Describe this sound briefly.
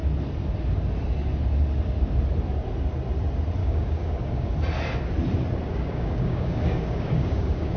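Toronto TTC T1 subway car running through the tunnel just after leaving a station, heard from inside the car: a steady low rumble of steel wheels on rail.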